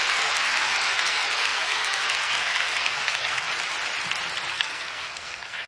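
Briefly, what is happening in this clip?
Audience applauding, a dense even clatter of clapping that slowly dies away.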